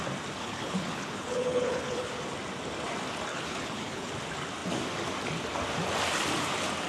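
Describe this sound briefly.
Water lapping and splashing around a canoe-sport boat being paddled.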